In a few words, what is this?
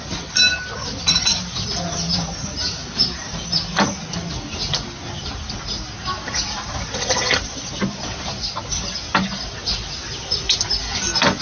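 spoon and bowl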